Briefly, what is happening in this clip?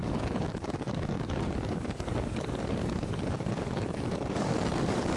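Kawasaki KLR650's single-cylinder engine running steadily while the motorcycle is ridden, with wind rushing heavily over the helmet-mounted microphone.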